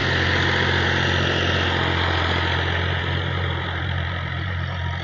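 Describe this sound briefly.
Fiat 480 tractor's three-cylinder diesel engine running steadily while it pulls a cultivator through ploughed soil. The sound eases slightly as the tractor moves away.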